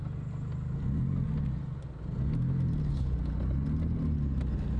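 Nissan SR20DET turbocharged 2.0-litre inline-four in a BMW E30, heard from inside the cabin while driving slowly. It revs up and settles back three times, with a brief drop in loudness about two seconds in.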